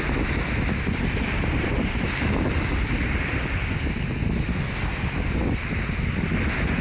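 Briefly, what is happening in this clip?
Small Lake Erie waves breaking and washing onto a sandy beach.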